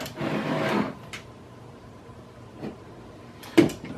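Scraping and light clicks of a parting board being worked loose by hand from a fiberglass canopy mold, with a sharp knock near the end.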